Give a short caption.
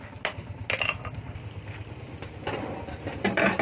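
Hand hammer forging a red-hot steel knife blank on a stump anvil.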